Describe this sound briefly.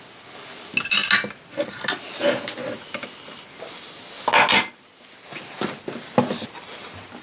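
Irregular metallic clanks and knocks from a switched-off angle grinder being swung and repositioned on a homemade steel pivoting stand.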